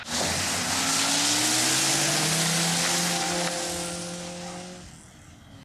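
A car accelerating away hard, its engine revving with a slowly rising note under a loud high hiss of tyres, then fading into the distance.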